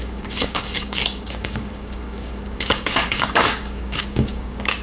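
Deck of oracle cards being shuffled by hand: quick runs of card clicks, a short one about half a second in and a louder run around two and a half seconds in.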